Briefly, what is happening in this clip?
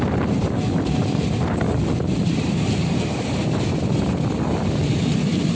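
Passenger train coaches passing close alongside on the adjacent track, heard from another train: a steady, loud rumble and clatter of wheels on rail.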